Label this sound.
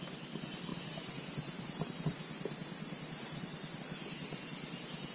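hiss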